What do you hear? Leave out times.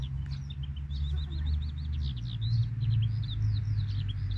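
Small birds chirping in quick, repeated downward-sliding notes, over a steady low rumble that is the loudest part of the sound.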